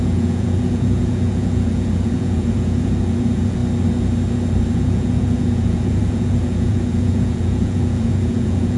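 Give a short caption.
A steady low hum with a hiss over it and a faint high whine, unchanging and with no speech.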